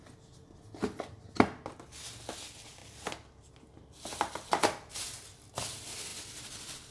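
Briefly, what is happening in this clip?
A paperboard takeaway box and a plastic food container being handled and opened: scattered clicks, scrapes and rustles.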